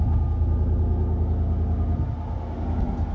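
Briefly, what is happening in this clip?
Chevy Silverado pickup's engine idling steadily, a low even hum.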